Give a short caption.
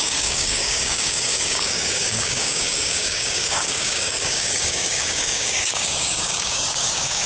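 Steady rushing of falling water from a waterfall.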